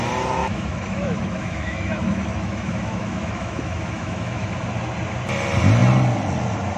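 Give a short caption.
Small four-wheel-drive Suzuki Jimny engines working on a steep dirt climb. The revs rise and fall as the drivers throttle up.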